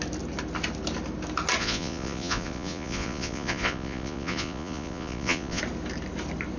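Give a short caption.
Puggle puppies playing, making scattered sharp clicks and taps.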